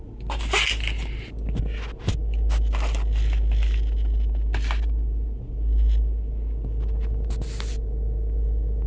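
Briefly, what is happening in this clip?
Paper food wrappers and packaging rustling and crinkling as they are handled, in scattered short bursts.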